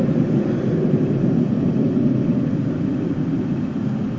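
Distant Panavia Tornado jet engines making a steady low rumble across the airfield, fading slightly toward the end.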